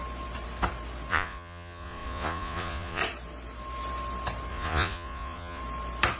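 Knife and beef shank knocking against a plastic cutting board as the meat is cut and handled: several sharp, irregular knocks. A faint steady high hum runs underneath.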